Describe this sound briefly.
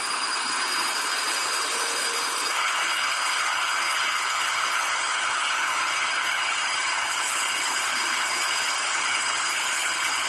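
Woodworking power tools running steadily.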